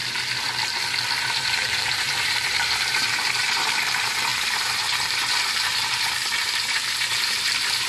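Chicken pieces deep-frying in hot oil in a wok, giving a steady sizzle.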